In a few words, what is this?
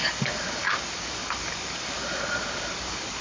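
clicks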